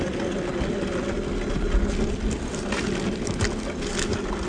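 Electric motor and gear drivetrain of an SCX10 II clone RC rock crawler whining steadily as it crawls. From about three seconds in, gravel crunches and clicks under its tyres.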